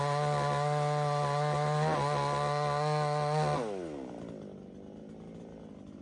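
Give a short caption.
Two-stroke petrol chainsaw cutting into a jackfruit trunk.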